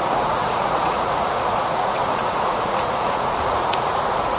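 Steady faint hiss of room noise, with a few faint small ticks from a screwdriver working the small screws of a cable plug.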